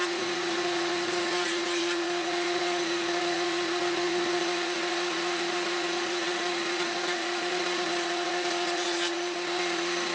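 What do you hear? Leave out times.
Woodworking power tool, a band saw or planer, running steadily at a constant pitch.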